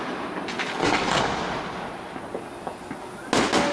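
Aerial firework shells bursting: two pairs of sharp bangs, one about half a second in and one near the end, with fainter cracks between them.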